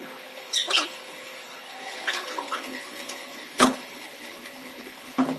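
Steel bar clamps knocking and clanking against wood and the bench as they are tightened and moved. Several separate sharp knocks, the loudest about three and a half seconds in and a quick cluster near the end, over a faint steady hum.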